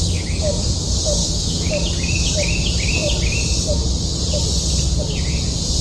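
Steady high buzz of an insect chorus, crickets, with a run of short downward-sliding chirps repeating irregularly over it, likely a small bird calling.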